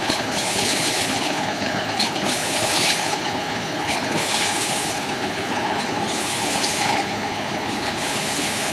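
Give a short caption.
Double disc grinding machines running in a workshop.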